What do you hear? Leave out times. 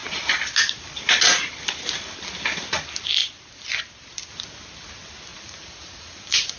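Double-sided tape being pulled from its roll and pressed onto card stock, with paper rustling: intermittent short crackles and taps.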